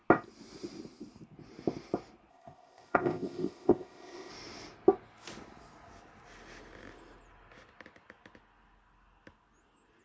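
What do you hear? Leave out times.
Handling noise from a glass perfume bottle and its packaging being moved about by hand.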